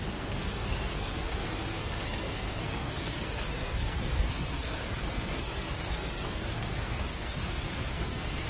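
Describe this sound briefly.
Steady rain falling, an even hiss of many drops.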